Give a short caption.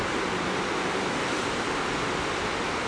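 Steady rush of ocean surf with wind, a continuous even roar of breaking waves with no pauses.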